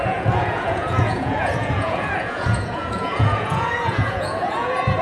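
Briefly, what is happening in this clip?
A basketball being dribbled on a hardwood gym floor amid the chatter of a large crowd of spectators, echoing in a big gym.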